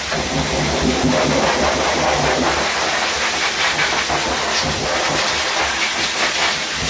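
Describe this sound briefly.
High-powered dog grooming blow dryer blasting air through its hose onto a wet dog's coat: a steady rushing hiss over a low motor hum.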